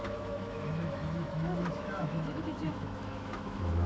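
A low voice speaking indistinctly over a steady low drone, with a few faint clicks and a brief louder low sound near the end.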